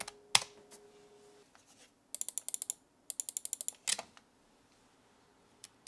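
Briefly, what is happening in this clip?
Fast typing on a Keychron low-profile mechanical keyboard: dense streams of key clicks. First it is fitted with new white low-profile keycaps, which sound a bit more thumpy.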